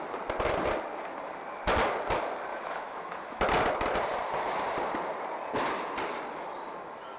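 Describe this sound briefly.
Fireworks going off.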